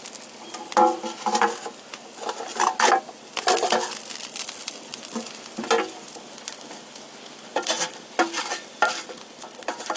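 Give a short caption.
Food frying in a cast-iron skillet over a campfire, with a faint steady sizzle.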